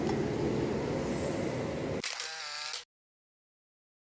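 Steady rumble of kart engines in an indoor karting hall, then about two seconds in a phone camera's shutter sound, after which the sound cuts off to dead silence.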